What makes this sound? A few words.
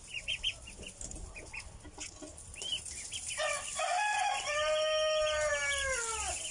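duckling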